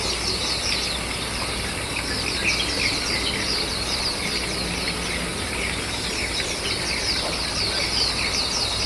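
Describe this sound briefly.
Continuous high, rapid bird chirping.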